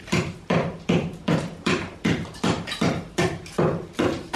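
Hammer blows on old brick and mortar, knocking brick out of a masonry pier: a steady run of sharp strikes, about three a second.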